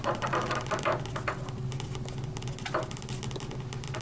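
Hands working the neck of an inflated rubber balloon into a plastic bottle top on a CD: irregular small clicks and rubbing, over a low steady hum.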